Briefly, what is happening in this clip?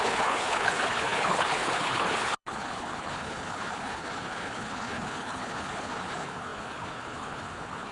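Shallow mountain stream running over rocks, a steady rush of water that jumps abruptly louder or softer at several cuts.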